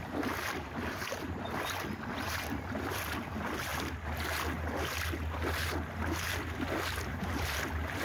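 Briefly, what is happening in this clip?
A small craft moving over floodwater.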